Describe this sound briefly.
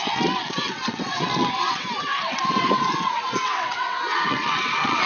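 Race spectators shouting and calling out over one another as runners pass, several voices at once.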